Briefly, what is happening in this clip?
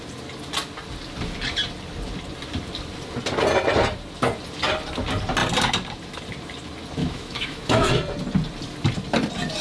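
Kitchen handling sounds: dishes, a plastic colander and vegetables knocked and set down on a wooden cutting board by the sink, in scattered short clatters over a steady hiss.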